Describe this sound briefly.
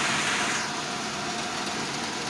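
Vintage belt-driven squirrel-cage blower fan running on its electric motor.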